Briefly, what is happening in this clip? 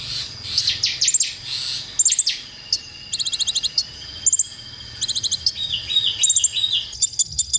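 Male kolibri ninja sunbird (van Hasselt's sunbird) singing.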